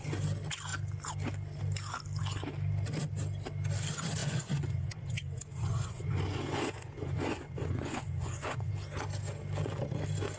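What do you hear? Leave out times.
Close-miked crunching of soft freezer frost: irregular bites, chewing and scrapes, dense and crackly, over a steady low hum.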